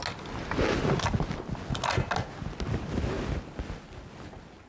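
Handling noise and a few sharp mechanical clicks, two close together about two seconds in, as a shooter puts on hearing protection and readies a slug shotgun to fire.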